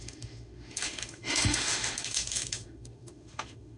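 Paper rustling with light clicks and taps as small paper flowers are handled and pressed onto card stock, busiest from about one to three seconds in.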